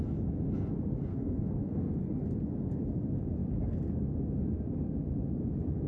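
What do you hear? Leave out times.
Steady, loud cabin noise of an Airbus A320 climbing out just after takeoff: engine and airflow noise heard from inside the cabin, heavy in the low end and unbroken.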